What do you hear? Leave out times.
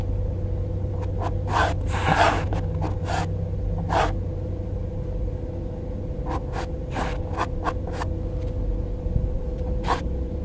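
Graphite pencil scratching across sketchbook paper in quick, irregular strokes, in bursts with short pauses between, as loose construction lines for a sketch are laid down. A steady low hum runs underneath.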